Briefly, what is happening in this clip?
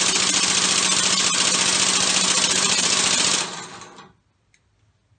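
Homemade six-cylinder, two-plate compressed-air engine running: a loud hiss of exhausting air with a rapid clatter of valves and pistons over a steady hum.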